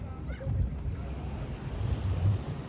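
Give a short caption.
Sea surf washing onto a beach.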